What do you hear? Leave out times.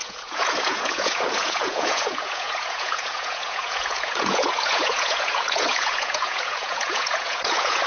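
Shallow stream water running over stones.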